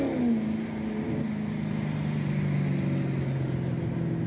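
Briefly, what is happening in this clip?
Car engine heard from inside the cabin while driving, its note rising and falling through the gears.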